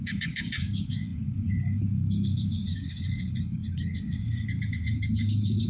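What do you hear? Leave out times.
Crickets and other night insects chirping in repeated pulsed trains, over a faint steady high insect whine.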